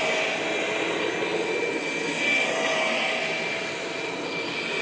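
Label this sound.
vacuum cleaner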